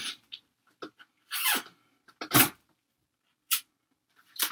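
A string of short, scattered breathy and rustling noises, spaced about half a second to a second apart, from a person handling a bike saddle on its seat post close to his face.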